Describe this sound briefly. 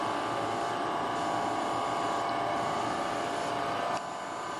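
Brown & Sharpe 1236 Micromaster hydraulic surface grinder running, its wheel motor and hydraulics giving a steady hum.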